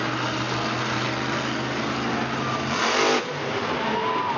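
Monster truck engine running at steady revs, then revving up hard in a sharp surge about three seconds in as the truck takes off for a jump over crushed cars.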